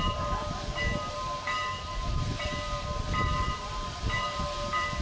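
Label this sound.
locomotive bell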